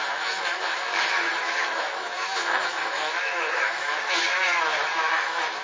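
Corded high-speed rotary tool with a sanding bit running as it sands out a hole in a wooden 2x2. Its whine wavers up and down in pitch as the bit bears on the wood, and it cuts off abruptly near the end.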